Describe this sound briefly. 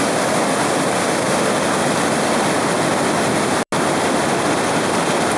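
Fast, muddy floodwater of a creek over its banks, rushing steadily and loudly past and over the road by the bridge.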